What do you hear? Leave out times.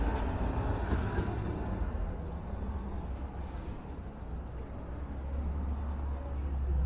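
Tram's electric traction motors whining as it pulls away.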